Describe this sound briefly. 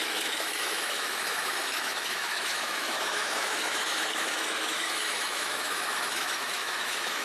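Vintage electric toy train running around its track: a steady mechanical clatter of its motor gearing and wheels on the rails.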